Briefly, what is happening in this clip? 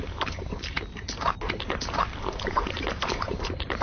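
A small steel trowel working wet concrete in a shallow tray: a quick, irregular run of wet slapping and scraping strokes as the mix is spread and smoothed.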